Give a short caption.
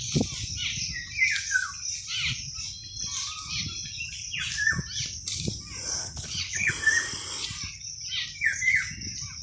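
A busy chorus of birds: many short chirps and falling whistled notes overlap throughout. Underneath there is a low rumble with a few dull thumps.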